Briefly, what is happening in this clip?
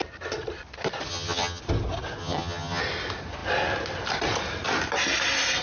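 A Lister diesel engine being hand-cranked: irregular metallic clanks and knocks from the starting handle and the turning flywheel, with no steady running beat of a started engine.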